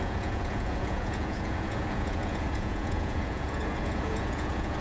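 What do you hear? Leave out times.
Scania N113CRB single-decker bus with a Voith automatic gearbox, heard from inside the saloon while under way. The diesel engine is running steadily with road noise, a deep, even drone.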